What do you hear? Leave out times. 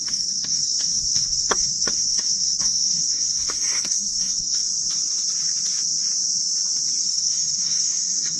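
A steady, high-pitched insect chorus drones without a break. Under it come faint scratching ticks and a few light taps from a paintbrush worked over a wooden post.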